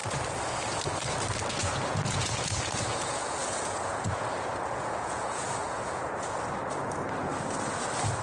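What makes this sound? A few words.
bracken rustling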